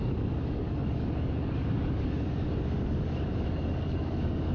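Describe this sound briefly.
Harley-Davidson V-twin motorcycle engine running steadily under way, with wind and road noise and a thin, steady high whistle.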